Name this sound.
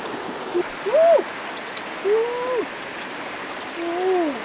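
stream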